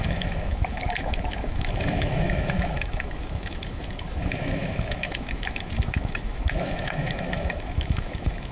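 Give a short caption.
Underwater sound heard through a submerged camera.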